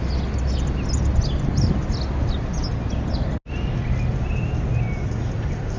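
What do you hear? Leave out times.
Outdoor park ambience.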